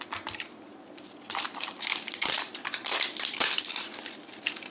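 Plastic wrapping on a Toy Mini Brands capsule ball crinkling and tearing as fingers pick at and peel it, in irregular bursts that are busiest through the middle, with a couple of sharper snaps.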